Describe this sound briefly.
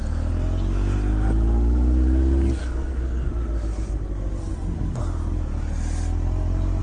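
Motorcycle engine pulling up through the gears: the pitch rises.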